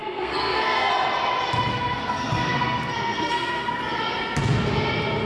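A ball bouncing on a sports hall floor, a few low thuds, under a continuous din of voices echoing in the hall.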